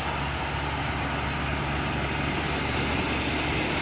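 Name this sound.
jet engine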